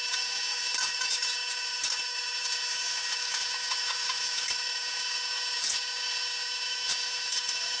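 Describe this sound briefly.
Snap-off utility knife cutting foam board along a paper template.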